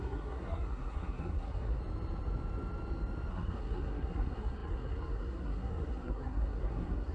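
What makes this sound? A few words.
electric scooter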